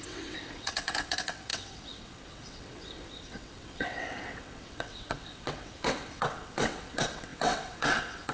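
A quick run of ratchet-like clicks as the piston ring compressor is tightened on a John Deere 530 piston. Then a hammer taps the piston about ten times, about two and a half a second and getting harder, to drive it through the ring compressor into the cylinder bore.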